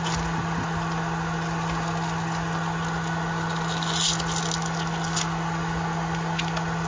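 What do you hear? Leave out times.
Light handling noises from working on an RC crawler's chassis.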